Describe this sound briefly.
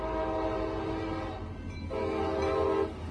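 CSX diesel locomotive's air horn sounding a series of long blasts with short gaps between them, over the low rumble of the engine. It grows louder as the train approaches and passes close by.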